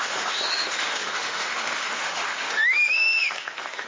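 Crowd applauding. A short high whistle sounds within the first second, and a louder whistle slides upward about three seconds in.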